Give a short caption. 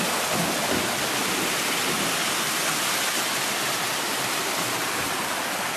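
River water rushing over rocks.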